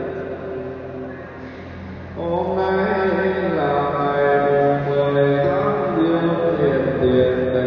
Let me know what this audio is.
Soundscapes > Other
Buddist Temple - Bai Dinh Pagoda, Vietnam
Recording of a buddist monk singing in Bai Dinh Temple, Vietnam. 7/1/25